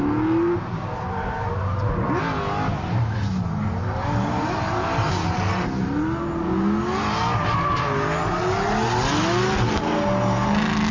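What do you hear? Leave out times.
Drift cars' engines revving up and down as they slide, with tyres squealing and a constant hiss of tyre noise, the pitch of the engines rising and falling again and again.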